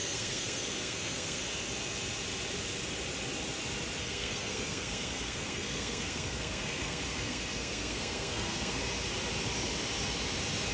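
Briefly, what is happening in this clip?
Airbus A330-200F freighter's twin jet engines at taxi power as the airliner rolls slowly past.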